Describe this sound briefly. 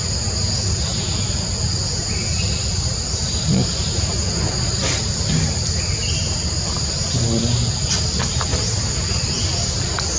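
Steady high-pitched insect chorus from the forest, a continuous drone at two pitches, with a low rumble underneath and scattered small clicks.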